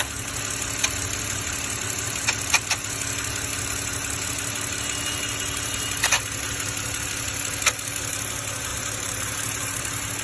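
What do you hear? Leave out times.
BMW engine idling steadily, with irregular sharp clicks over the running, in an engine that has a noise of unknown origin.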